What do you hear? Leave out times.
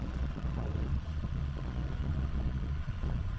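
Wind buffeting the microphone during a bicycle ride, a steady low rumble, with a few faint clicks.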